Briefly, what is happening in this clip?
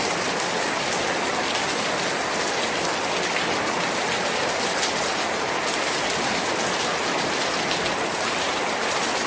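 Steady rain falling, with a few louder drop taps here and there.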